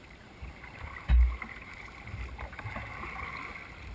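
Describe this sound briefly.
Kayak paddling on calm water: quiet paddle strokes and dripping from the blades.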